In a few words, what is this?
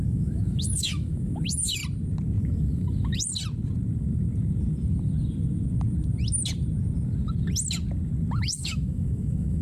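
monkey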